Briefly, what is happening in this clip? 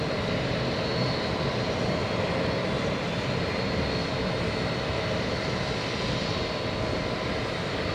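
BAe 146-200's four turbofan engines running at low power with a steady rushing noise and a high whine.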